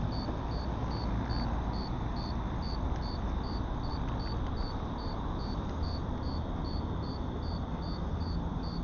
Blvd. Campestre, Lomas del Campestre, León, Gto., Mexico - Crickets and an old Ford truck starting its engine at Cerro Gordo de Leon, Guanajuato. Mexico.
Crickets and an old Ford truck starting its engine at Cerro Gordo de Leon, Guanajuato. Mexico.
I made this recording on April 18th, 2019, at 9:16 p.m.
I used a Tascam DR-05X with its built-in microphones and a Tascam WS-11 windshield.
Original Recording:
Type: Stereo
Grillos y una vieja camioneta Ford arrancando su motor en el Cerro Gordo de León, Guanajuato. México.
Esta grabación la hice el 18 de abril 2019 a las 21:16 horas.
18 April, ~21:00